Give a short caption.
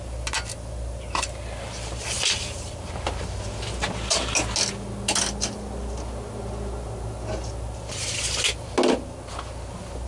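Scattered clicks and knocks of a steel tape measure being pulled out and handled against a mini fridge and wooden cabinet opening.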